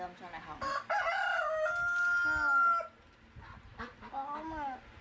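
A rooster crowing once, a loud call of about two seconds that ends on a held steady note, with shorter clucking calls before and after it.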